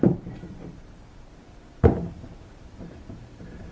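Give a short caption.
Freshly painted differential cover being lifted and handled on a cardboard box.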